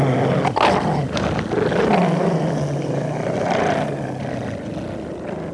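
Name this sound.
beast roar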